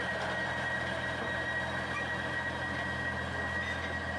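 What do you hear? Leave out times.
Alishan Forest Railway train's engine humming steadily.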